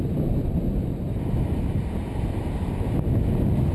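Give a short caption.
Wind rushing over the camera's microphone in paraglider flight: a loud, steady low rumble that rises and falls slightly.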